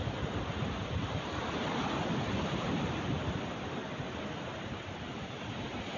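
Rough surf breaking and washing up a sandy beach in strong waves, with wind buffeting the microphone.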